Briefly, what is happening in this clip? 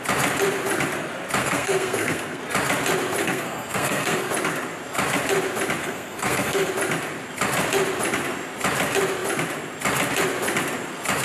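Automatic flat face mask production machines running.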